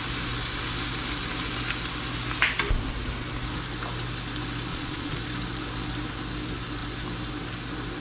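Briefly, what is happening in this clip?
Small pieces of mahi-mahi sizzling in olive oil in a hot pan, a steady frying hiss.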